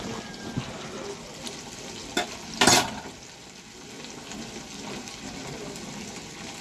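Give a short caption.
A steel spoon scraping and clicking against a steel plate as it cuts a soft slab of dhoka into pieces.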